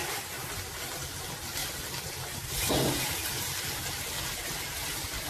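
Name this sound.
frying chicken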